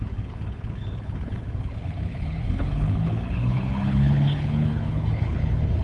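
A motor vehicle's engine running close by over a low rumble, growing louder about two and a half seconds in.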